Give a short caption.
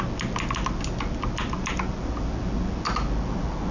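Computer keyboard typing.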